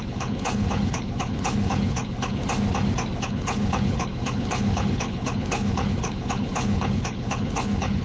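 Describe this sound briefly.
Car engine idling with a rapid, even knock on every beat over a low running hum: an internal engine knock at idle.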